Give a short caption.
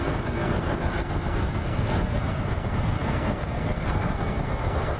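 Small street motorcycle's engine running while riding, under heavy wind noise on the microphone.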